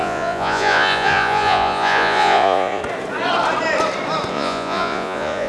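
Men's voices shouting and calling out, overlapping and echoing in a large sports hall.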